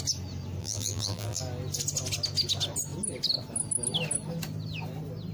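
A small caged songbird chirping in quick, high notes, with fluttering and clicks as it hops about the cage. A low steady hum runs underneath.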